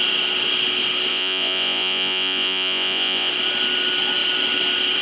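Steady background hiss with a constant high-pitched whine and a faint low hum.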